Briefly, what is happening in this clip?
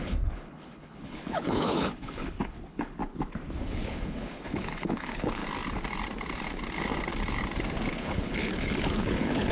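Mountain bike ridden down a natural trail: wind on the microphone with tyre noise and rattling clicks from the bike.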